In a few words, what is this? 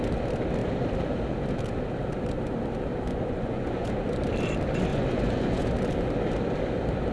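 car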